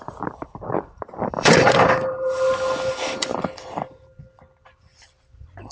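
A single .308 rifle shot about a second in, followed by a steady ringing tone that fades out over about two seconds.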